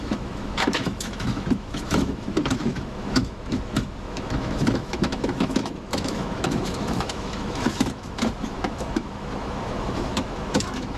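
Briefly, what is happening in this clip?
A broken Chevrolet Volt power window regulator, with its metal rails, cables and motor, clattering and knocking against the steel inner door panel as it is worked out through the access hole. The knocks come at irregular intervals over a steady low hum.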